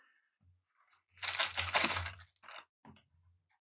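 Foil wrapper of a trading card pack torn open: one rough rip lasting about a second, with lighter rustles of the wrapper before and after it.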